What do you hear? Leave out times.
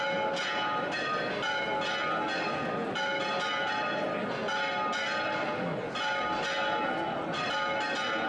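Church bells ringing a rapid, continuous peal.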